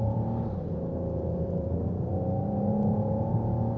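Peugeot 308's 1.2 PureTech three-cylinder turbocharged petrol engine pulling under acceleration, heard from inside the cabin. The automatic gearbox shifts from first to second about half a second in, and the engine note then climbs steadily as revs rise again.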